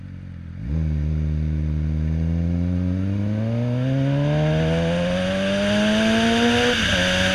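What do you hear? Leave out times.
Suzuki GSX-R600 inline-four idling.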